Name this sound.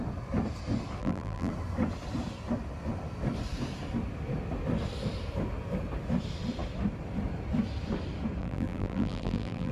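steam train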